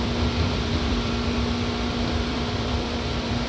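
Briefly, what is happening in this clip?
Seibu 2000 series commuter train running at steady speed, heard from inside the car: steady rolling and underfloor noise with a constant low hum.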